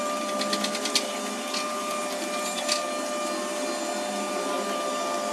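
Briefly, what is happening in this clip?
Handling sounds of a Royal typewriter's ribbon and plastic ribbon spools: scattered light clicks and rubbing as the ribbon is wound and the spools are fitted into the ribbon cups.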